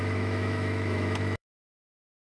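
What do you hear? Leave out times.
Outboard motor of a small wooden boat running steadily under way, a constant hum with no change in speed.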